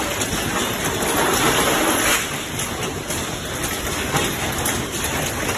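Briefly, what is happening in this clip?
Automated ball-bearing assembly machines running: a steady, dense clatter of many small clicks and metallic rattles.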